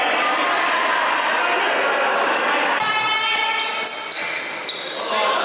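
Basketball bounced on a wooden gym floor amid players' voices and calls in the hall.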